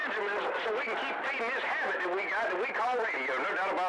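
A man's voice over a CB radio receiver: thin, band-limited radio speech that is not clearly intelligible.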